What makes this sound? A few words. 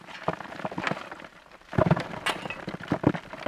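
falling earth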